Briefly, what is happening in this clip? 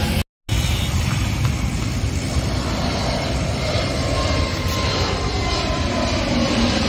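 Steady jet-engine noise of an Airbus A320neo climbing out after takeoff.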